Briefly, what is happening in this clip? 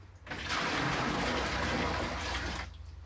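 Tank water scooped up in a plastic tub and poured into a plastic transport tub.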